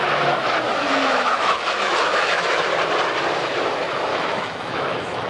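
Jet roar of four Blue Angels F/A-18 Hornets, twin-engine fighters, flying overhead in diamond formation, a steady rushing roar that eases slightly near the end.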